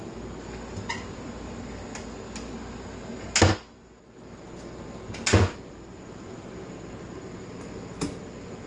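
A cabinet door knocking twice, about three and a half and five and a half seconds in, as it is opened and shut, over a steady mechanical hum. A lighter click comes near the end.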